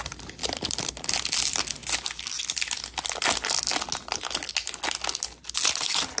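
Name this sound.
card pack wrapper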